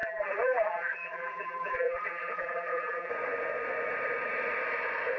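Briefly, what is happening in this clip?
A voice coming in over a President HR2510 transceiver tuned to 27.085 MHz. It sounds thin and narrow, and the words can't be made out.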